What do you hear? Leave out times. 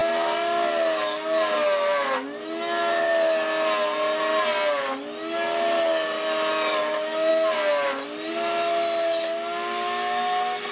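Router in a router table running as a wooden gear is fed past the bit against a template, cutting the gear teeth.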